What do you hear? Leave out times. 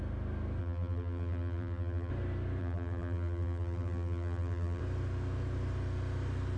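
ATV engine running at a steady speed.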